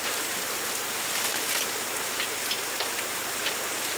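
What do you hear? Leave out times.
Steady rush of a shallow rocky stream, with scattered light clicks and knocks from a metal folding camp table being unfolded and assembled.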